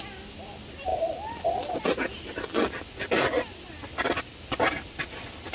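Sharp knife slicing through the edge of a brain-tanned bear hide: short scratchy cutting strokes at irregular intervals, starting about one and a half seconds in.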